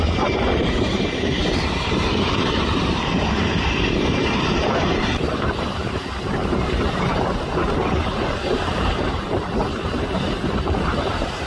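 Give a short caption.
Airliner engines at close range.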